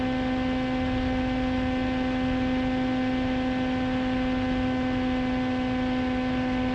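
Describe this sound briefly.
Electric motor and propeller of a Caipi II FPV model aircraft at steady cruise throttle: a constant whine over a rush of wind noise at the onboard camera.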